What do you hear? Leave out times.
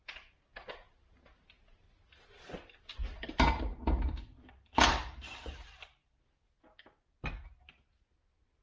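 Irregular mechanical clicks and metal clanks of a tool working the flywheel nut on a Stihl MS500i chainsaw's powerhead to get the flywheel off.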